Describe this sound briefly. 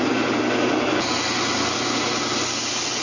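Belt grinder running while a Damascus steel knife blade, clamped in a bevel jig, is ground against the belt.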